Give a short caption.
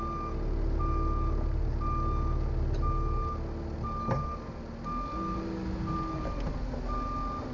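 Cat 279D compact track loader's diesel engine running, its note dropping and climbing again with throttle and load.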